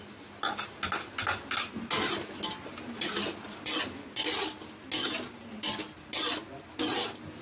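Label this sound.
spatula in wok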